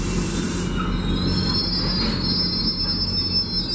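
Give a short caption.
A slow passenger train pulls past a platform, its locomotive engine running with a steady low hum.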